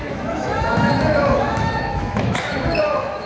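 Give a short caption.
Basketball game in a gym: a ball bouncing, sneakers squeaking on the hardwood floor and crowd voices, all echoing in the hall.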